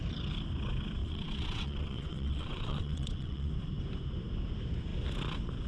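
Tabby cat purring steadily while being stroked under the chin, with a few brief soft brushing sounds of hand on fur.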